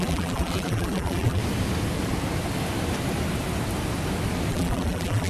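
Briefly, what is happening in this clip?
Heavy rain falling steadily in a thunderstorm, with a continuous low rumble underneath.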